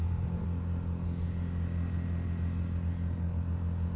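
Honda GX50 air-cooled four-stroke 50cc outboard engine running steadily under way, one even engine note with no change in speed.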